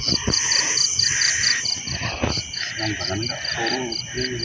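Crickets chirping steadily in a high, even pulse of about four chirps a second, with faint voices talking a few seconds in.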